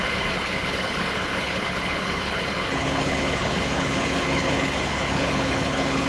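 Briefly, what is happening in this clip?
Fire engine's diesel engine and pump running steadily, feeding hoses.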